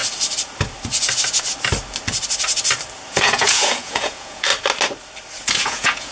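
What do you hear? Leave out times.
Ink blending tool rubbed and dabbed over the edges of old book paper, in irregular scrubbing strokes with occasional sharper knocks.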